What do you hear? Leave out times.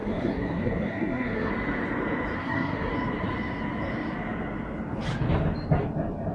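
Tram running along street track, heard from the driver's cab: a steady rumble.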